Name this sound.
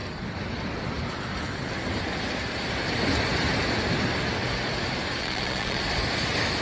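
ocean waves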